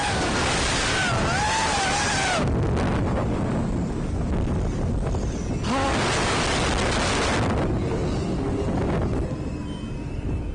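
Rushing air buffeting and overloading a phone's microphone on a fast amusement thrill ride. Riders scream with a wavering, rising and falling pitch near the start and again briefly about five and a half seconds in. The rush eases off near the end.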